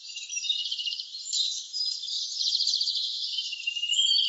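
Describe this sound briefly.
Several small songbirds calling and singing at once: a continuous, overlapping chorus of high chirps, twitters and fast trills, with nothing low-pitched underneath.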